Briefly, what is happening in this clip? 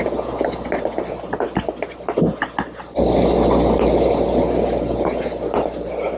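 Makeup sponge dabbing foundation onto the face and neck.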